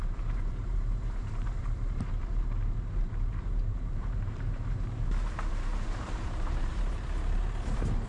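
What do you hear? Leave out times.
A car driving, heard from inside the cabin: a steady low engine and road rumble.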